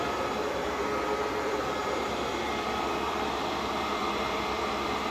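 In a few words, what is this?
vacuum cleaner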